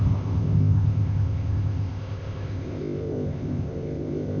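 An engine running with a steady, pulsing low rumble; about two and a half seconds in its pitch rises and holds as it revs up.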